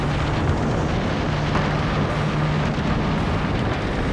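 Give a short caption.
Motorcycle riding at speed: a heavy rush of wind on the microphone over the steady hum of the engine.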